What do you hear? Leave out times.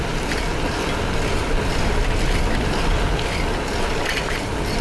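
Wind rushing over the camera's microphone as the bicycle rolls along.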